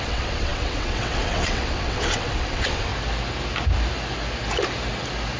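Steady low hum with a few light clicks scattered through, and one dull knock a little past the middle, the loudest sound.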